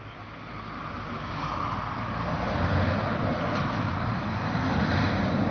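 A vehicle passing by: a steady rushing engine-and-road noise that swells over a few seconds, stays loud through the second half, then starts to fade.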